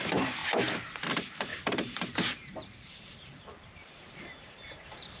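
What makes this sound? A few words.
bird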